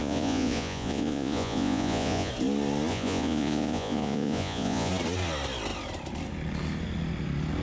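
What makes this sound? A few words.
dirt bike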